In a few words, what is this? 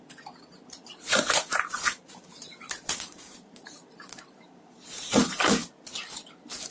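slime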